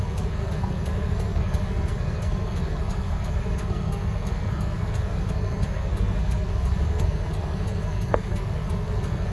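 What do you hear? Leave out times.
Heavy diesel machinery running steadily: a Komptech Nemus 2700 diesel-hydraulic trommel screen working together with the excavator that loads its hopper, as one continuous low engine drone.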